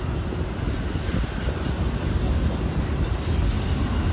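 Diesel-hauled freight trains moving through a rail yard: a steady low rumble of locomotives and rolling freight cars.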